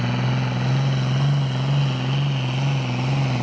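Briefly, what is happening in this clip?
Diesel engine of a John Deere super farm pulling tractor running at full throttle under the load of the sled, its pitch wavering up and down as it pulls.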